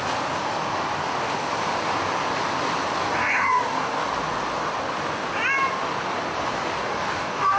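Domestic cat meowing repeatedly: the end of one call right at the start, then three more short calls about two seconds apart, each rising and then holding its pitch. It is a cat left alone in a neglected flat, crying for days.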